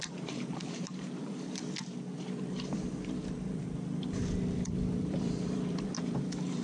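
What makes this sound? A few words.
trolling motor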